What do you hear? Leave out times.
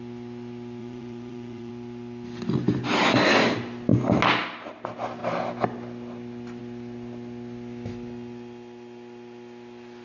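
Wooden blocks handled and set down on a work table.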